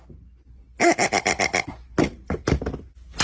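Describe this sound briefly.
Thick wet paint being mixed and smeared on a palette: short sticky slaps and smacks.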